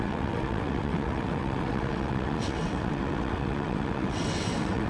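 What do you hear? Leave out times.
John Deere 6930 tractor's six-cylinder engine running steadily as its tipped Wielton dump trailer empties sugar beets onto a pile.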